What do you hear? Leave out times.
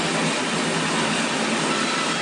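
Sawmill cutting a granadillo log: a steady, loud noise of the saw running through the hardwood. Its high hiss drops away briefly a few times.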